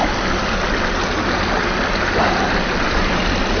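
Small creek running over a shallow riffle: a steady rush of flowing water.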